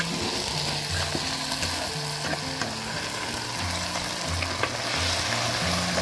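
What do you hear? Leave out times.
Chicken curry in coconut milk simmering in a clay pot: a steady hiss of bubbling and sizzling, broken by a few brief dropouts.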